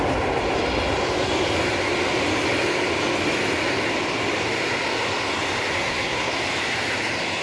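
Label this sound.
freight train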